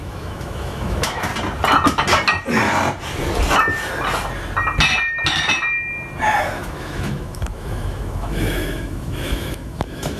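Plate-loaded dumbbells with black metal plates clanking as the pair of 17.5 kg dumbbells is set down and handled. A run of sharp metal knocks is followed midway by a brief ringing clink.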